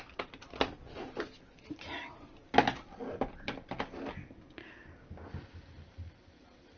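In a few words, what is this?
ink pad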